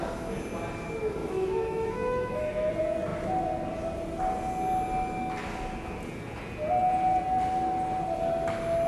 berlin: u-bahnhof schönleinstraße - flute player
never heard the flute player here before.